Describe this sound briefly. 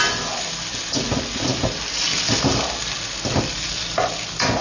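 Chicken pieces sizzling and frying in a metal wok in a sauce just thickened with cornstarch slurry, stirred with a spatula.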